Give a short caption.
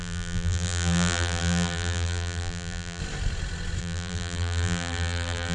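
Lada Niva engine revving under load on a dirt track.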